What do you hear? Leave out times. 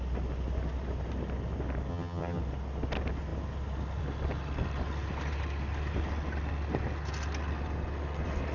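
UAZ-469 off-roader's engine running steadily on the move, heard from inside the open cab as a constant low drone mixed with wind and road noise. Scattered short clicks and knocks are heard throughout.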